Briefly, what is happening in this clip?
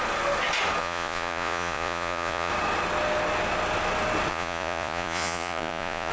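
Interior of a JR 209 series 2100-subseries electric train car running at speed: a steady rumble of wheels on rail with a steady whine from its MT68 traction motors.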